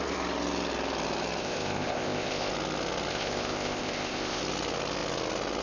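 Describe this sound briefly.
Scania pulling truck's diesel engine running loud and steady under heavy load as it drags a weight sled, front wheels lifted off the track.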